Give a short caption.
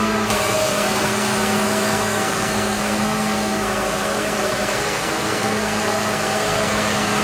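John Deere tractor's diesel engine running at a steady speed while the tractor manoeuvres and reverses with a hedge cutter mounted, giving a constant drone.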